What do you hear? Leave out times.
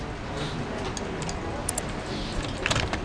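Scattered clicks of computer keyboard keys and a mouse.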